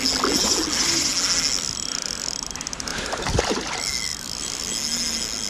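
Hooked trout thrashing and splashing at the surface about three and a half seconds in, with a smaller splash near the start, over the steady high whirr and fine clicking of the spinning reel as the fish is played.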